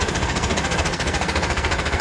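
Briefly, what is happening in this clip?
Diesel engine of heavy equipment running steadily with a rapid, even clatter.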